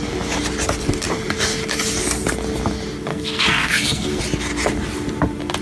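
Pages of a paper rulebook being turned by hand: soft rustling and sliding of paper with small ticks, and a louder swish of a page about three seconds in.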